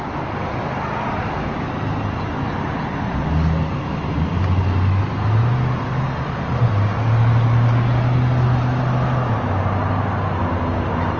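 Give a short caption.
Traffic noise from passing vehicles.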